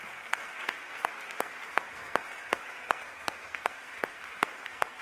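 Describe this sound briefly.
Audience applauding.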